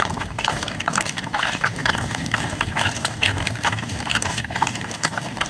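Gasoline sloshing and trickling in a plastic tub as it is rocked by hand, washing through a GY6 scooter cylinder head soaking in it, with many small irregular splashes and clicks.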